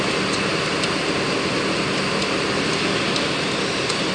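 Steady running noise of an idling vehicle engine, with a few faint, sharp clicks scattered through it.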